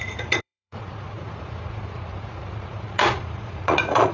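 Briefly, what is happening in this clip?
Clinks and knocks of cookware.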